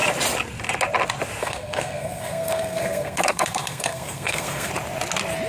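Plastic toy excavator and toy truck pushed through sand by hand: gritty scraping and crunching of sand with small plastic clicks and knocks, and a quick run of sharper clicks about three seconds in.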